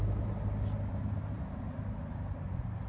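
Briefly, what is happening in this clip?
A vehicle engine running close by.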